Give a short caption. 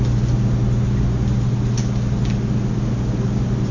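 Steady low hum.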